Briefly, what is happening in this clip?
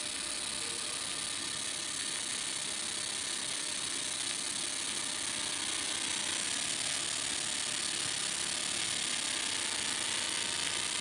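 Fiber laser marking machine engraving a metal plate: a steady high-pitched hiss from the pulsed beam ablating the metal. It starts abruptly and holds at one level throughout.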